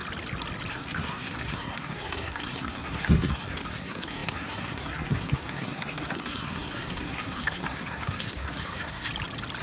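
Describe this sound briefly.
Shallow water trickling faintly and steadily over a flat rock, with a few soft low knocks.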